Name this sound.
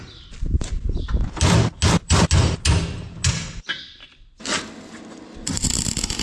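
welder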